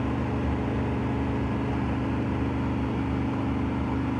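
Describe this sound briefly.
Wirtgen asphalt cold-milling machine at work, milling off the road surface: a loud, continuous diesel engine drone with a few steady tones that barely changes throughout.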